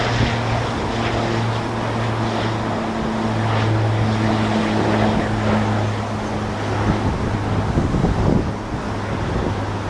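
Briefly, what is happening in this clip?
Pilatus PC-12's single turboprop engine at takeoff power during the takeoff roll and liftoff.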